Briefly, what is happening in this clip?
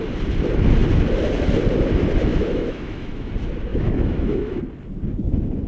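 Loud, low rumbling wind noise from the airflow of a tandem paraglider flight buffeting the camera's microphone.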